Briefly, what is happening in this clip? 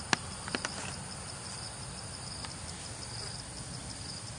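Insects droning steadily in the forest.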